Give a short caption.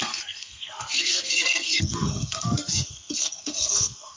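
A steel ladle and spatula scraping and clinking against a wok while stirring onion, garlic and green chilli frying in oil, with many sharp clinks and a faint sizzle underneath.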